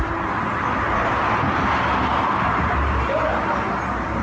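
Outdoor street ambience with a road vehicle passing: a steady rushing noise that swells about halfway through and then eases, over a low rumble.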